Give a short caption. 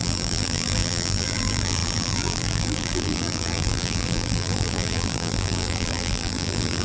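Steady outdoor background noise: a low rumble and hiss with a faint, steady high-pitched drone. There are no distinct calls or knocks.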